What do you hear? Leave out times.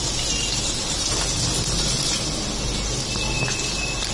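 Fish frying in oil on a tawa, sizzling.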